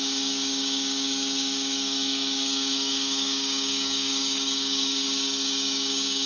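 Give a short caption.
Electric pump of an automatic-transmission pressure test bench running steadily: a constant mechanical hum with a high hiss over it.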